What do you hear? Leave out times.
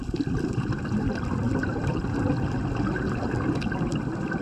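Scuba diver breathing through a regulator underwater.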